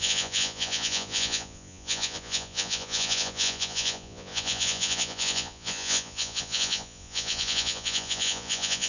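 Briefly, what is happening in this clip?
Torpedo 18B manual typewriter being typed on fast: a dense run of sharp keystroke and typebar clacks.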